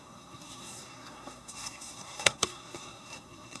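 Handling noise from trading cards and a metal card tin: two quick light clicks about two and a half seconds in, over low room noise.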